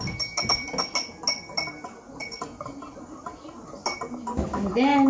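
A metal whisk clinking and tapping against the inside of a glass measuring cup during stirring: many quick, irregular strikes, some with a short glassy ring. A voice comes in near the end.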